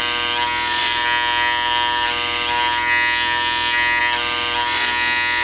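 Handheld electric engraving pen buzzing steadily as its tip marks a number into the engine block. The buzz cuts off suddenly near the end.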